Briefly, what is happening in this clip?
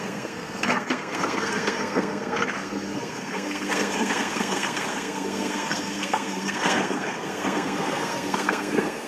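SANY SY225C excavator's diesel engine running steadily while its bucket digs and scrapes through broken quarry rock, with repeated rock clatter, knocks and crunches.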